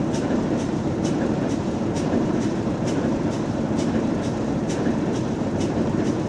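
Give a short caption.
Train wheels rolling over jointed track.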